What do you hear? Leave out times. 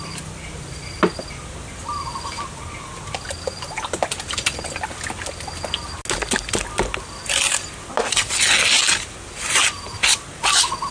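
A spoon beating a batter of flour, egg and water in a metal bowl.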